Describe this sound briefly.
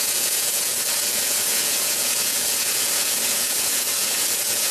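Stick (MMA) welding arc from a basic electrode run at 160 amps.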